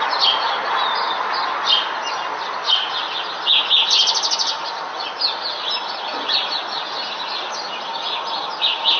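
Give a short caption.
Morning chorus of several songbirds: quick high chirps and trills overlapping throughout.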